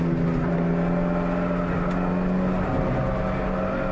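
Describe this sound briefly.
A Mitsubishi Lancer Evolution race car's engine heard from inside the cabin while it laps a road course.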